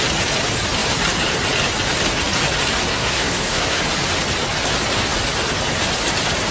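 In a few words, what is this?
rain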